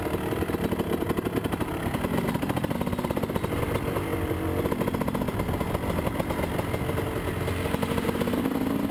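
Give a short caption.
Dirt bike engine running as it is ridden along a rough trail, its pitch rising and falling as the throttle is worked, heard from the rider's helmet camera.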